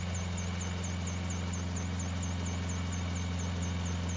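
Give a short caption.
CH-7 Charlie ultralight helicopter running on the ground with a steady, even engine drone and no change in pace.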